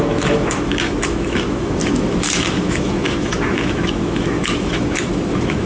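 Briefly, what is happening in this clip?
Crisp corn tostadas crunching as they are bitten, topped with crab-and-shrimp ceviche, with chewing in between. The sharp cracks come at scattered moments over a steady low hum.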